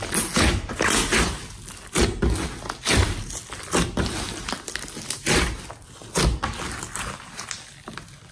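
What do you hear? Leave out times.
Hands squeezing, folding and poking a large lump of glossy slime mixed with clay and glitter, making irregular pops and crackles as the slime stretches and air pockets burst.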